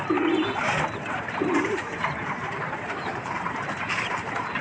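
Domestic pigeons cooing, with two low coos in the first two seconds, over the busy ticking and scuffling of a flock pecking grain on the ground.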